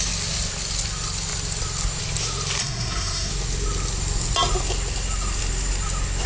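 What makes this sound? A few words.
deep frying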